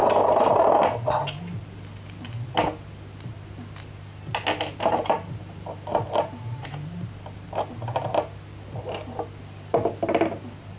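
Hand tools and small engine parts being handled during a small pit-bike engine teardown. Near the start there is about a second and a half of rapid metallic rattling, then scattered light metal clinks and taps as a socket wrench and parts knock against the engine and a wooden table. A faint steady hum runs underneath.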